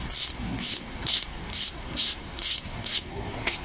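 Drag knob on a Daiwa Gekkabijin LT2000S spinning reel, clicking as it is unscrewed to free the spool. The clicks come in short ratchety bursts, about two a second, eight in all, and stop shortly before the end.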